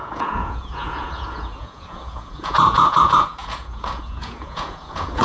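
Airsoft rifle firing a quick string of four shots about two and a half seconds in, then one sharp, loud crack shortly before the end.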